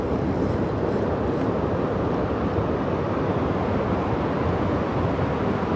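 Steady rush of a shallow river flowing over rocks, an even, unbroken wash of water noise.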